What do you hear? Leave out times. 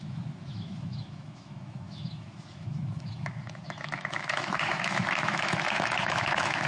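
Crowd applauding.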